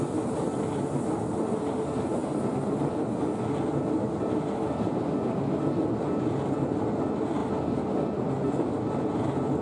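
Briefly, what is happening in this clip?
A commuter electric train passing close by over a level crossing: a steady, loud run of wheel and rail noise with clickety-clack over the rail joints.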